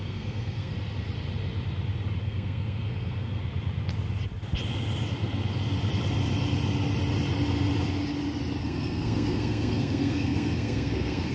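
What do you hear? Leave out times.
Old GE diesel-electric locomotive's engine running steadily as it hauls a rake of passenger coaches slowly past.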